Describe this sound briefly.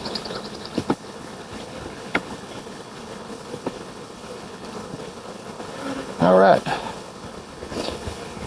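Honeybees buzzing around an opened hive, broken by a few knocks of wooden hive boxes and frames being handled.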